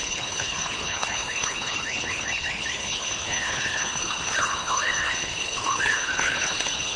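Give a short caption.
Steady high-pitched insect chorus, like crickets.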